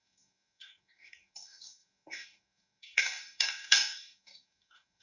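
Close-up eating sounds: chewing and small clicks of a fork and spoon on a stainless steel tray, with three louder noises in quick succession about three seconds in.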